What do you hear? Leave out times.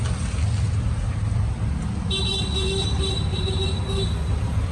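Street traffic: a steady low rumble of passing vehicles.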